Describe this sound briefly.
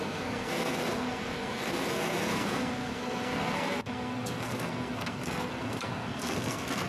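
Industrial sewing machines stitching car-interior leather in short start-stop runs.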